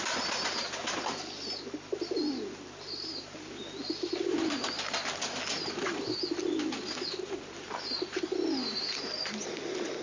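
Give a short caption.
Domestic pigeons cooing over and over.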